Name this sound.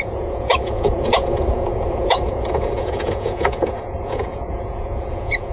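falcon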